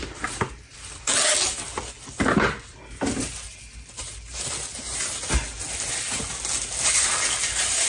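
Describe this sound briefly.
Plastic cling wrap rustling and crinkling as it is pulled from its box and wrapped around a ball of pasta dough.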